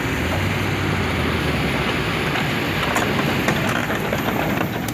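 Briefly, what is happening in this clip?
Kobelco SK200-10 excavator's diesel engine running continuously, its low note swelling and easing several times as the machine works.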